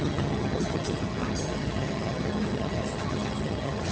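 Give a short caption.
Freight train of tank cars rolling past: a steady rumble of steel wheels on rail with a running series of sharp clicks as the wheels cross rail joints.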